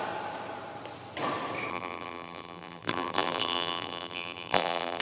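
Badminton rally in an echoing hall: several sharp racket strikes on the shuttlecock ring out, with short squeaks of shoes on the court between them.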